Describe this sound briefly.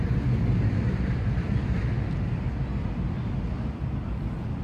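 Outdoor city ambience by a river.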